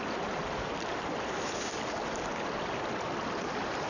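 Small mountain stream flowing steadily. A faint click comes about a second in, and a brief, louder scratchy rustle follows just before two seconds.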